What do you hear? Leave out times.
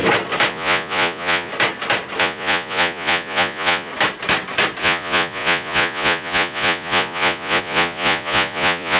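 Motor-driven power hammer (tire hammer) forging hot leaf-spring steel held in tongs.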